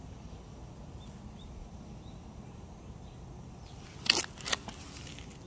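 Steady low outdoor background rumble, broken about four seconds in by two short sharp clicks less than half a second apart.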